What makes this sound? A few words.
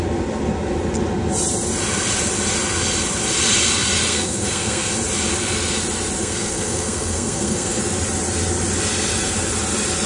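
airbrush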